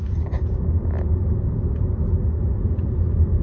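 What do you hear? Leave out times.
Road noise inside a moving car's cabin: a steady low rumble.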